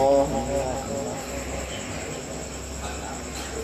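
A male Quran reciter's voice ends a held, wavering note within the first second. A pause follows, with only a steady low hum and faint background noise.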